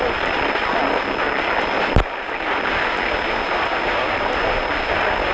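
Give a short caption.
Steady engine and propeller noise of a single-engine light aircraft, heard inside the cabin during the climb-out after takeoff.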